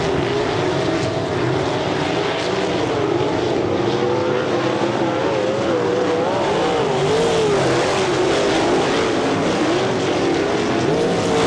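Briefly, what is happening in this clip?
Several sprint car engines running hard around a dirt track, their pitch rising and falling as they lift into the turns and accelerate out.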